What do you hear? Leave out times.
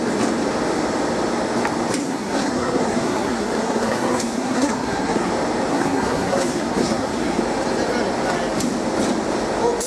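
Automatic pulp egg carton labeling machine running: a steady mechanical hum with frequent clicks and clacks from its feeding and labeling mechanisms.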